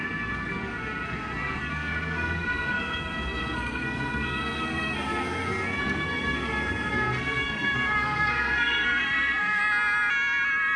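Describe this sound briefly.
German two-tone emergency sirens (Martinshorn) from a police car and an ambulance, several alternating two-note patterns overlapping at once.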